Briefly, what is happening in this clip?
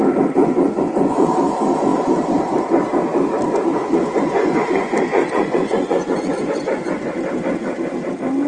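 G-scale model trains running past close by, their wheels clattering and rattling along the track.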